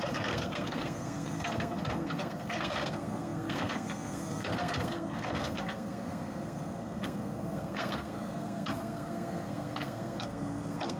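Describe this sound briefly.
JCB backhoe loader's diesel engine running steadily under load as the backhoe digs.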